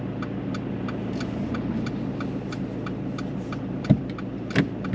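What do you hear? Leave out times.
A manual car's engine idling, heard from inside the cabin, with faint regular ticking throughout.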